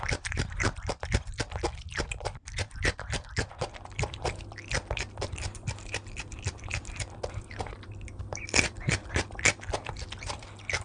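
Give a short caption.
Rabbits chewing food: a rapid run of small crunching clicks as they nibble.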